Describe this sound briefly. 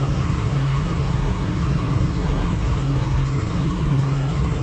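Helicopter's engine and rotors running steadily: a constant loud drone with a strong low hum.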